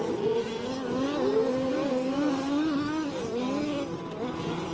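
Several 1/5-scale RC off-road cars with small two-stroke petrol engines revving up and down as they race, at least two engines at once, each rising and falling in pitch on its own.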